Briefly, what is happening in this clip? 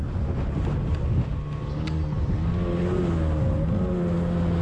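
Racing speedboat's engine running steadily at speed, recorded on board.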